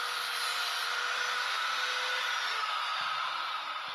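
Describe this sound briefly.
Electric angle grinder running at full speed, its disc cutting through a thin metal broom-handle tube with a steady whine and hiss.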